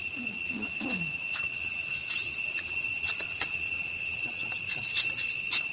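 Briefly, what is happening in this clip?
Steady high-pitched insect chorus, with several sharp clicks.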